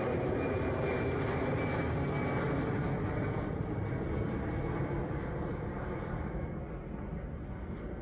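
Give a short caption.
Airbus A320's CFM56-5B turbofan engines climbing out after takeoff and passing overhead.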